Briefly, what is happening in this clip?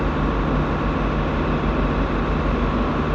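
Diesel locomotive engines running steadily, a continuous hum with a constant engine note.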